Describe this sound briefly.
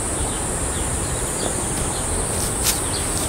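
Insects making a steady high-pitched drone, with a few faint ticks.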